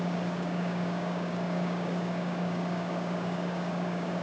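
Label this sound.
stepper motor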